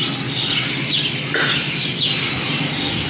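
Birds chirping: short, high, falling chirps repeated about once a second, with a single sharp click about halfway through.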